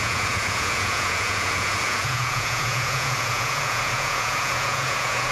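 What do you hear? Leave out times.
Steady jet engine and airflow noise inside a Su-33 fighter's cockpit in flight: a constant hiss over a low hum.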